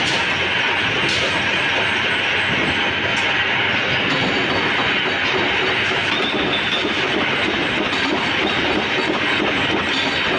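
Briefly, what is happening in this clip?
Flywheel-driven mechanical power press running and punching steel sheet, a steady, loud, rapid metallic clatter.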